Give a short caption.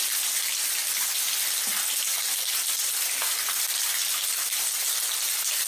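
Soft rain falling steadily, an even hiss with scattered sharp ticks of single drops landing close by.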